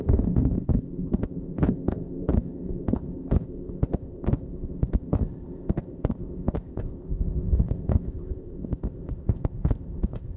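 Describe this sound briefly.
Muffled underwater noise picked up by a submerged camera: a steady low rumble of moving water, overlaid by many irregular sharp clicks.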